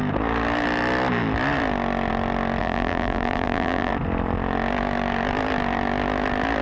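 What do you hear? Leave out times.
Suzuki DR-Z400S dirt bike's single-cylinder four-stroke engine, big-bored to 440 with a full Yoshimura off-road exhaust, running hard under load off-road. Its note rises and falls with the throttle and drops briefly a few times as the throttle is closed.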